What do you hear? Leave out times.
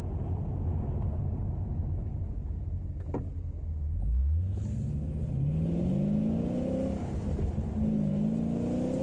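Holden VE Commodore SS 6.0-litre V8 through a full XForce exhaust.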